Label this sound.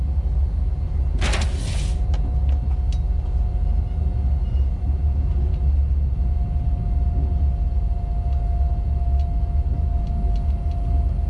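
electric locomotive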